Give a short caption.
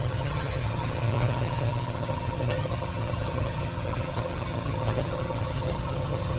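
JCB backhoe loader's diesel engine running hard under load as the front bucket digs into and lifts sand, its pitch rising and falling with the work.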